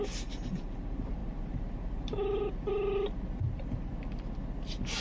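Phone ringback tone on speaker while a call goes unanswered: a double ring, two short beeps close together, repeating about every three seconds. The end of one pair sounds right at the start and a full pair comes about two and a half seconds in.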